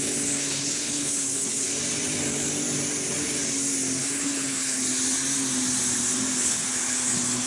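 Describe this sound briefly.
Fendt 936-based Superstock pulling tractor's turbocharged diesel engine running flat out while dragging the weight sled down the track, a steady engine note under a loud high hiss.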